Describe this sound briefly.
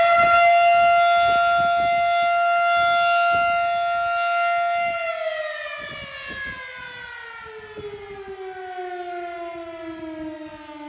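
Federal Model 7 electromechanical siren sounding its noon blast.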